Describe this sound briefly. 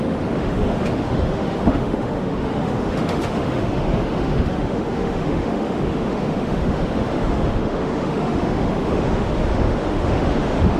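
Steady rushing of wind buffeting the microphone over open water, with a few faint clicks.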